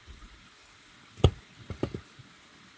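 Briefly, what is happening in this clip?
Pickaxe striking stony soil: three heavy blows at uneven intervals, with a few lighter knocks between.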